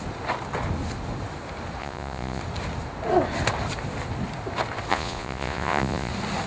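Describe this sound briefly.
A heavy paper sack of Portland cement being handled and tipped into a plastic tub: paper rustling and a few short knocks over steady wind noise on the microphone.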